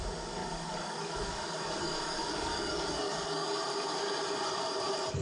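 Water running from a tap in a thin stream into a ceramic bathroom washbasin, a steady hiss that cuts off abruptly near the end.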